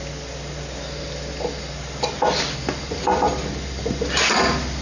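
A wooden workpiece knocking and scraping on the metal table and fence of a hollow chisel mortiser as it is handled into place, with the machine switched off. A handful of short knocks start about one and a half seconds in, and the loudest, a longer scrape, comes near the end.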